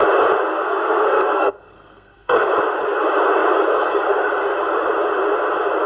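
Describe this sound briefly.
CRT 7900 CB transceiver on channel 30 FM giving rushes of receiver static through its speaker as the squelch opens and shuts.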